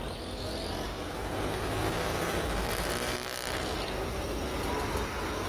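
Street ambience of motor traffic: a steady rumble of vehicles, with a louder hiss for about a second, some two and a half seconds in.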